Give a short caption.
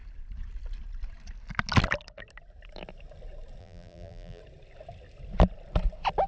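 Sea water sloshing and gurgling around an action camera in its waterproof housing as it passes from the surface to underwater.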